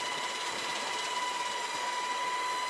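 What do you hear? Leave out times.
Helicopter door-mounted 7.62 mm minigun firing long continuous bursts.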